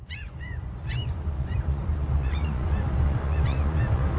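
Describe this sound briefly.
Birds calling.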